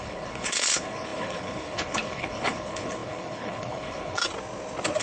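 MIG welder striking two short tack welds on steel, one right at the start and a louder one about half a second in, each lasting a fraction of a second. A few light metallic clicks follow.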